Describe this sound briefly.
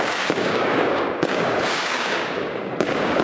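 New Year's Eve fireworks going off continuously: a dense, unbroken run of bangs and crackling.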